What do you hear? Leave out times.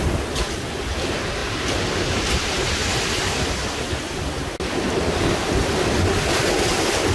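Ocean surf washing in over a pebble beach, a continuous rush of breaking water and foam that rises and falls with each wave.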